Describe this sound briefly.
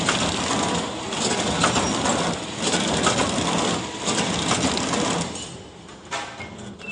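Automatic horizontal flow-wrapping machine running: steady mechanical clatter and whir from its infeed conveyor and sealing mechanism, with scattered clicks.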